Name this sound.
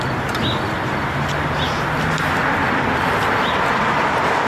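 traffic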